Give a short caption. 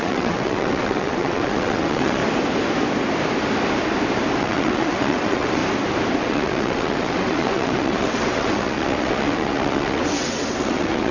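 Stationary Bombardier R62A subway train idling at the platform: a loud, steady hum and rush from its onboard equipment.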